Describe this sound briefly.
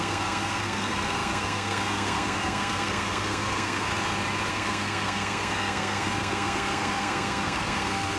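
Rotax engine and propeller of a Kitfox IV floatplane running steadily in flight, heard from inside the cockpit.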